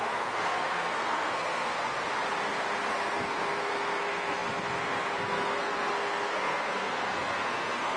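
Steady hiss of road traffic from a highway, with a faint steady tone for a few seconds in the middle.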